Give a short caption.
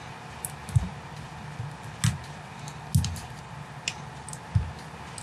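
Plastic building bricks clicking and snapping together as pieces are pressed on by hand.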